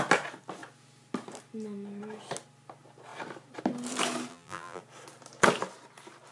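Packing tape on a cardboard box being cut with a knife and pulled off, with crackling, scraping and clicks of tape and cardboard, and two sharp knocks, about five and a half seconds in and near the end. A short hum from the person working breaks in twice.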